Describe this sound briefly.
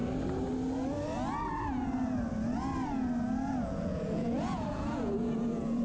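Brushless motors of a 6S freestyle FPV quadcopter (T-Motor F40 Pro IV 1950kv with Ethix P3 props) whining in flight.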